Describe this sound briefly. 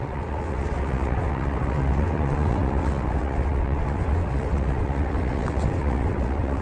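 Cloth rubbing over an alloy car wheel as it is wiped and polished, over a steady low rumble.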